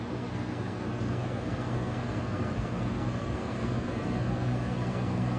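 Box fan running: a steady low hum from its electric motor under an even rush of air from the spinning blades.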